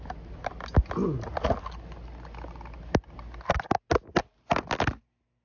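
Handling noise of the recording camera: a string of sharp knocks and clicks, coming thick and fast in the second half. The steady background hum cuts out near the end.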